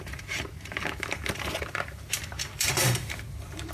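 Clear plastic bag crinkling and small clicks as bagged perforated metal robot-kit bars are handled, with one sharp knock about two and a half seconds in as the metal is set down on the table.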